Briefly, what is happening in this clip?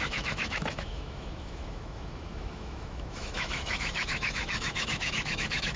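Hand-drill friction fire: a wooden spindle spun fast between the palms grinds into a wooden hearth board.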